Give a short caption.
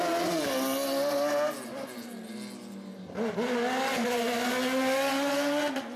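Rally car engines revved hard through a tight cone-and-tyre slalom, the pitch climbing and dropping sharply again and again with each lift-off, gear change and burst of throttle. A few brief quieter gaps fall between the bursts.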